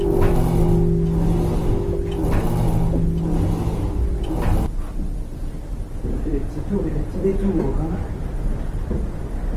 The Saint-Hubert bells, ringed at 12. In first the Angelus, after the midday bell ringed. It's the only place I know where Angelus is ringed on three different bells, it's completely astonishing.
After, the time of the day.
Saint-Hubert, Belgium, 11 October 2010